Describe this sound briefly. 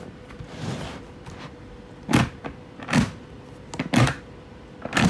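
Scattered plastic clicks and snaps from a Shark Ridill helmet's visor base plate and visor as they are pressed into place and worked by hand.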